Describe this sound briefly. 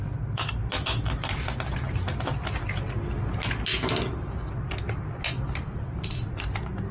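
Parts of an opened computer keyboard, its rubber dome sheet and keys, being handled and set down: irregular small plastic clicks and taps.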